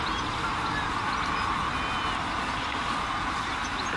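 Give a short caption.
A distant light aerobatic aircraft's engine, a faint steady drone under wind buffeting the microphone, with short high chirps scattered through.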